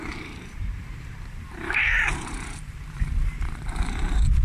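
Tortoiseshell cat giving one short meow about one and a half seconds in, against a low rumble.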